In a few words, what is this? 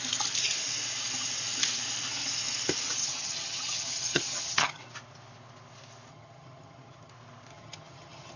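water tap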